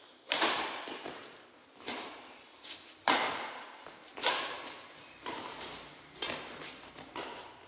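Badminton rackets striking a shuttlecock back and forth in a rally: sharp smacks roughly once a second, each trailing off with echo.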